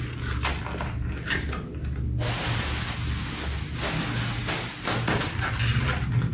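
A small cardboard product box being handled: light taps and clicks as it is turned over and set down on a cardboard tray. A stretch of steady scraping rustle runs from about two to three and a half seconds in.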